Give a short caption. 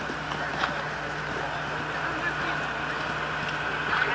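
Indistinct, faraway voices over a steady background hum, with a few faint scattered knocks.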